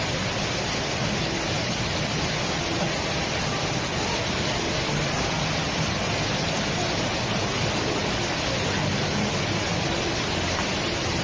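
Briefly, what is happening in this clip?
Heavy rain from a tropical storm pouring steadily: a dense, even hiss with no pauses.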